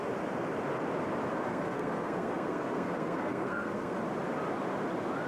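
Steady rushing roar of ocean surf breaking on the rocky shore, unbroken at an even level.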